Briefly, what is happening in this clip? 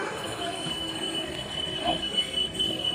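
Background noise around parked buses: a steady high-pitched whine and a lower hum over a noisy rumble, with faint voices in the distance.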